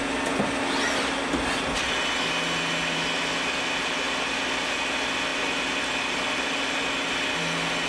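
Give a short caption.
Citizen A32VII Swiss-type CNC lathe machining a small metal part: a steady mechanical whir with cutting noise.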